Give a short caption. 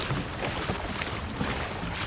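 Dragon boat paddles stroking and splashing through the water with the boat under way at hard effort, over a steady rush of water and wind on the microphone.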